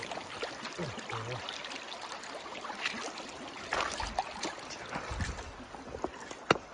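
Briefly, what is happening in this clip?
Shallow creek running over rocks.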